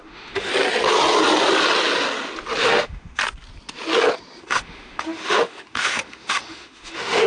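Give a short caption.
Render being worked onto a wall with a trowel.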